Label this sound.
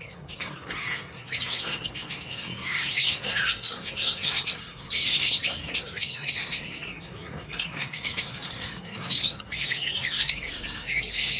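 bird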